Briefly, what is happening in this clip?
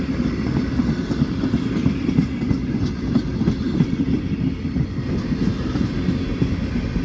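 Freight train's tank cars and covered hopper cars rolling past close by: a steady, loud rumble of steel wheels on rail.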